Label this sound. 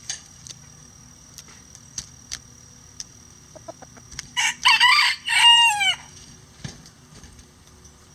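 rooster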